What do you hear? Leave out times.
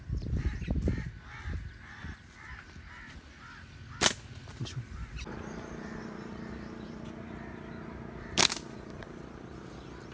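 A crow cawing repeatedly over footsteps on a dirt path.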